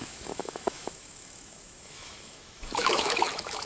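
A few faint clicks from the baitcasting reel, then about three seconds in, loud water splashing and sloshing right beside the raft.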